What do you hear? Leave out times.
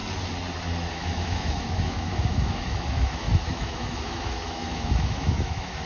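Hexacopter on a DJI E2000 motor-and-propeller propulsion system hovering low, its rotors giving a steady droning hum.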